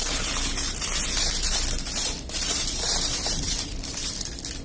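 Small plastic bags of diamond painting drills crinkling as a strip of them is handled, a continuous crackle with small clicks.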